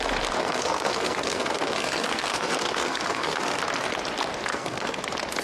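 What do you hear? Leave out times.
Audience applauding.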